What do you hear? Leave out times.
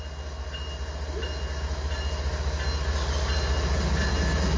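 A freight train's multi-chime horn blowing.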